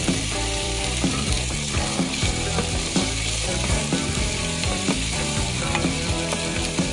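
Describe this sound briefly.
Ginger, garlic and onion sizzling in hot cooking oil in a frying pan, with a spatula stirring and scraping against the pan in quick repeated strokes.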